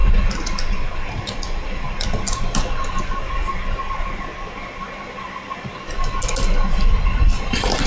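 Typing on a computer keyboard: scattered, irregular keystrokes, including a paste shortcut, with a brief lull in the middle. A faint steady high hum runs underneath.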